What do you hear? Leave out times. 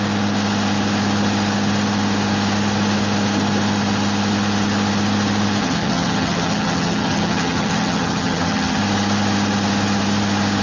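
Massey Ferguson 399 tractor's six-cylinder diesel engine running steadily at an even pitch while the tractor drives along, heard loud and close from the driver's seat.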